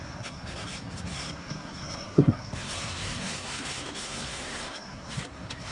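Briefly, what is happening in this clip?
A tack cloth is rubbed in repeated strokes over the bare wood of an octave mandolin body, wiping off dust before the wood is sealed with shellac.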